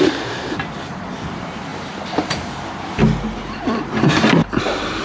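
Knocks and clunks of a diesel heater's mounting plate and metal exhaust and intake pipes bumping against the caravan floor as the unit is fed down through the hole. There is a low thud about halfway, and the loudest knocks come in a quick cluster about two-thirds through.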